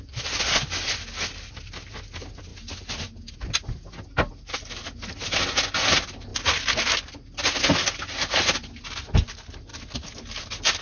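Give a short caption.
Sandwich making at a kitchen counter.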